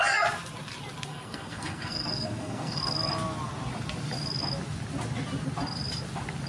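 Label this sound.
rooster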